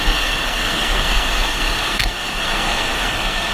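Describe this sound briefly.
Rushing river rapids.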